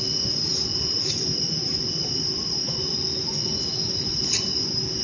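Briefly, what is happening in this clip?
Crickets trilling steadily over a low background rumble, with a few sharp clicks.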